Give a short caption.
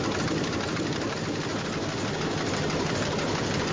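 Large historic multi-cylinder diesel engine running steadily, a loud, even mechanical beat.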